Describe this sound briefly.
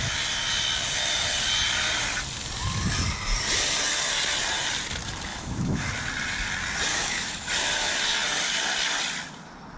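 Arrma Kraton EXB 1/8-scale RC truggy's brushless motor and drivetrain whining in repeated bursts of acceleration, with short lulls between runs.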